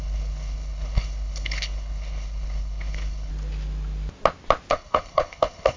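A steady low hum, then from about two-thirds of the way in, a blade chopping on a wooden board in quick, even strokes, about four a second.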